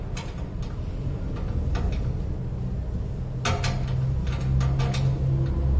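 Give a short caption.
Small sharp clicks and ticks as a screw is turned by hand to fix a wall-mounted vending machine to the wall.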